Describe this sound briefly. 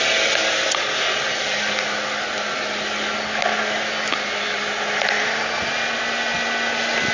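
Electric motor and propeller of a HobbyKing Yak 54 RC aerobatic plane in flight: a steady hum of a few held tones that drift slightly in pitch, over a hiss.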